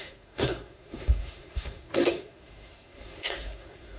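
Footsteps on a wooden floor: a handful of separate knocks, unevenly spaced.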